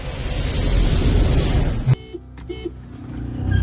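A rushing noise swells for about two seconds and cuts off sharply, followed by two short beeps. Then a car engine builds under hard acceleration, heard from inside the cabin at a drag-race launch.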